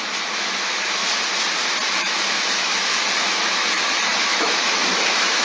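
Steady rushing hiss with no pitch or rhythm, slowly getting a little louder.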